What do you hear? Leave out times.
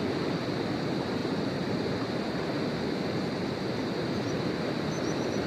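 Steady rushing of a wide river flowing over a rocky bed, an even wash of water noise.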